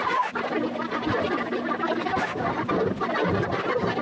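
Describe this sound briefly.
Fast-forwarded sound of a stage play: voices and stage noise run together into a busy, jumbled chatter, with frequent short knocks and a steady low hum.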